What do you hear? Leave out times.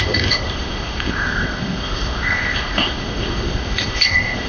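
Metal teaspoon clinking against a small glass bowl while melted ghee is spooned out, in a few short groups of sharp, ringing clinks.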